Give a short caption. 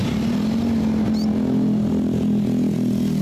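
Engines of road traffic passing close by, a continuous drone that shifts in pitch as vehicles go past.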